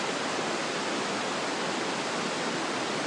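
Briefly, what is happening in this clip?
River rapids rushing, a steady roar of water that slowly grows louder.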